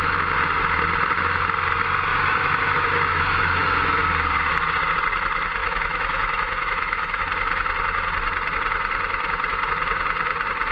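Motorcycle engine running close to the microphone as the bike rolls slowly through the paddock, then idling once stopped; the low rumble changes to a steady idle pulse about halfway through.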